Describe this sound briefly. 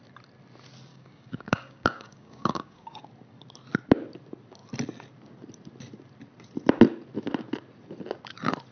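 Close-miked eating.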